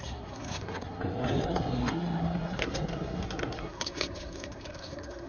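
A car goes by on the street with a steady engine hum for a few seconds. Then, about three and a half seconds in, keys jangle and click in a front-door lock as the door is unlocked.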